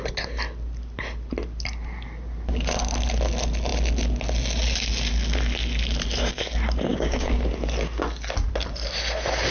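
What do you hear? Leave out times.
Close-miked eating of a breaded mozzarella corn dog dipped in tteokbokki sauce: soft wet clicks as it is dipped.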